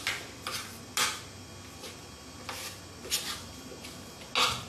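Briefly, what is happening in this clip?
A metal spoon clinking and scraping against a mixing bowl while scooping out scone dough: a scattered run of sharp clinks.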